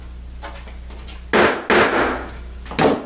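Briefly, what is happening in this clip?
A mallet striking the edge of a clamped, laminated baltic birch plywood ring, tapping the strips into place: a run of about six sharp blows.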